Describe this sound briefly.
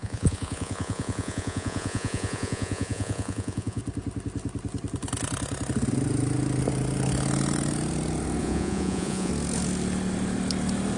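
Side-by-side UTV engine running while driving through deep snow.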